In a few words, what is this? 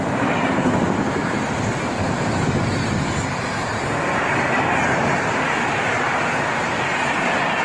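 train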